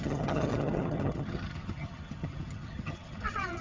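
A horse's hooves landing and galloping on the sand arena footing just after clearing a show jump close by, loudest in the first second, then fading as the horse moves away.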